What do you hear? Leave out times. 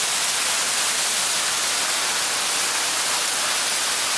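Heavy hail mixed with rain pelting an asphalt road, making a dense, steady hiss that holds at the same level throughout.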